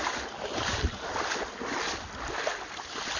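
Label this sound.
wading footsteps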